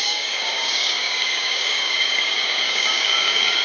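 JR West 227 series electric multiple unit moving slowly, its traction inverter and motors giving a steady high whine with a thinner tone that slowly rises in pitch.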